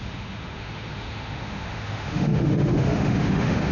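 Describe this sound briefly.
Thunder rumbling.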